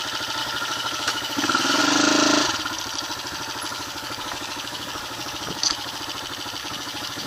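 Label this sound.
motorcycle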